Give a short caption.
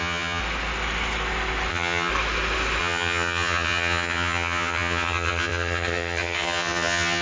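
Diesel engines of a Bobcat skid-steer loader and nearby trucks running steadily: a continuous mechanical din with a deep rumble underneath.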